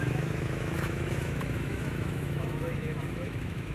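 A motor vehicle's engine idling with a steady, fast-pulsing low rumble, with people's voices talking over it.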